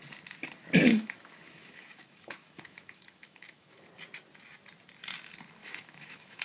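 Sheet of paper rustling and crinkling in light ticks and scrapes as it is folded and its flaps tucked in. One short, louder sound about a second in slides down in pitch.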